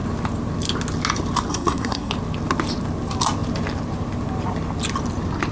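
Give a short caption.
Two people chewing and biting into roast chicken and sticky rice, with scattered short clicks.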